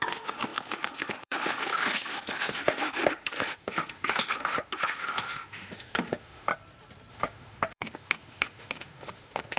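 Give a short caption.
Wooden spoon stirring a sauce in an aluminium bowl, scraping and clicking against the metal.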